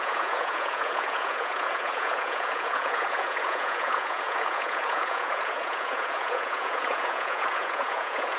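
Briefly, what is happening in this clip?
Shallow rocky stream running over stones through a small riffle: a steady, even rush of water.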